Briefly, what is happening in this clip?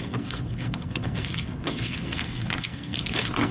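Irregular small clicks and rustling from hands working a wire onto a brass paper fastener and handling stiff cardstock.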